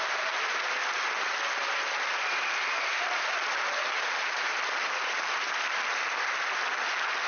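A large audience applauding steadily, a dense wash of clapping that holds at the same level without building or fading.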